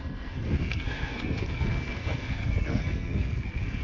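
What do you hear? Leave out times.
Mountain bike riding a dirt forest singletrack: heavy wind buffeting on the microphone over the rolling and rattling of tyres and frame on the rough trail.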